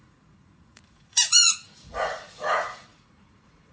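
A pet animal's short, high, wavering squeal, then two short rough calls about half a second apart.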